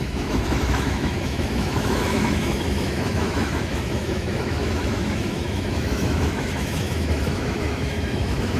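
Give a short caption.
Union Pacific freight train cars (hoppers and tank cars) rolling past at a grade crossing: a steady rumble of steel wheels on rail, with repeated clicks as the wheels cross the rail joints.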